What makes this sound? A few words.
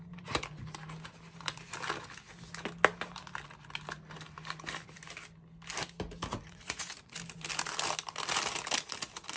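plastic packaging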